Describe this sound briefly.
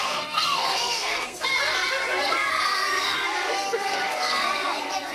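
A group of young children singing and shouting together, many high voices overlapping loudly.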